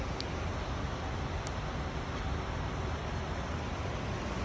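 Steady low rumble of a semi truck's diesel engine running at low speed, with a couple of faint clicks in the first two seconds.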